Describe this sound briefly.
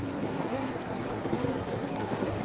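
Steady rush of wind and sea on an open ship's deck, with wind blowing on the microphone.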